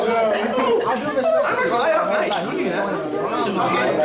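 Several young male voices talking over one another: loud, overlapping chatter with no single clear speaker.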